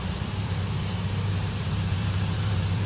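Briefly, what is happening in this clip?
Steady low hum of a paint booth's ventilation fans, with the even hiss of a compressed-air spray gun spraying paint onto a car body.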